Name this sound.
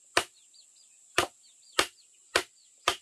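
chopping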